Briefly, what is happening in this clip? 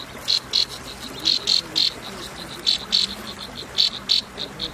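Insect chirping in short, rapid trains of high-pitched pulses.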